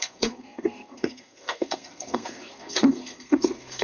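Irregular small clicks, taps and scratches of hands handling the red high-voltage lead and the flyback transformer on a CRT TV's circuit board, with a sharper click about half a second in and another about three seconds in.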